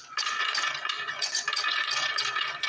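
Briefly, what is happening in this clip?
Marbles rolling and clattering in quick succession along a wavy wooden marble-run track, a dense run of clicks and rattles.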